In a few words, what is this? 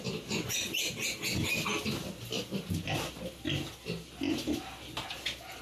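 pig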